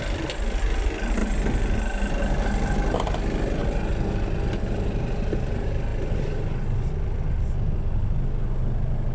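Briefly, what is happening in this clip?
Mercedes Actros 2548 tractor unit's diesel engine idling steadily.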